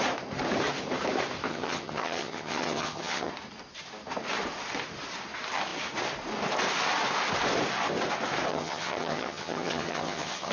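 A large white plastic sheet being pulled off its roll and spread out, rustling and crackling in irregular bursts, with footsteps as the worker moves along it.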